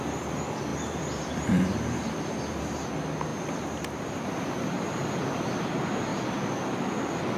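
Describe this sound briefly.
Steady high-pitched insect drone, likely distant cicadas, over an even outdoor background hiss.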